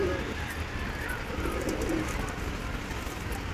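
Domestic pigeons cooing softly, a few low coos near the start and again about one and a half seconds in.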